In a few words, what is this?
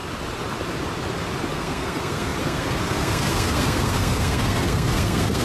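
helicopter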